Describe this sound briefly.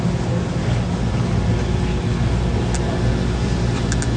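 Steady low rumbling background din with a constant hum and a few faint clicks.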